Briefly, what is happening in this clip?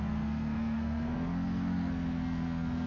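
Off-road vehicle engine running steadily while riding on a trail, its pitch rising and falling slightly with the throttle.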